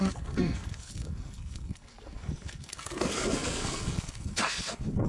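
Wind rumbling on the microphone over splashing river water as a taimen is held in the current to revive it, with a louder rush of water about halfway through and a sharp splash shortly after.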